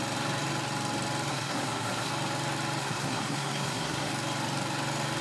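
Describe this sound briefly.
Kohler 25 hp gasoline engine running at a steady speed, driving a small 25-cubic-foot feed mixer that is turning over a load of hay.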